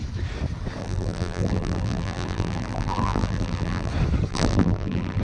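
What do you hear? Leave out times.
Wind buffeting an action camera's microphone as a mountain bike descends a dirt trail at speed, mixed with the rattle of the bike and its tyres over the ground.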